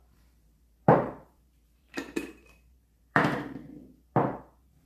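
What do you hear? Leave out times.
Kitchenware knocking and clinking on a counter.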